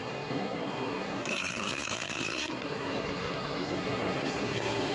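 Steady wash of surf and wind on the microphone at the shoreline. Near one and a half seconds in, a high hiss starts and stops abruptly, lasting a little over a second.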